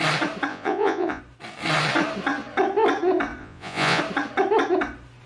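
A man laughing hard in three long bursts, dying down about five seconds in.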